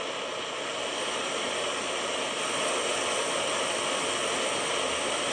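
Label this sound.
gas torch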